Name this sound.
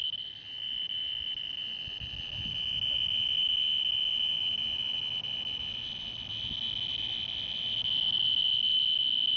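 high tone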